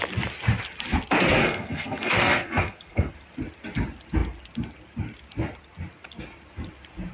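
Rustling and knocks of the phone being handled and set down against fabric, then footsteps walking away, about two or three a second, growing fainter.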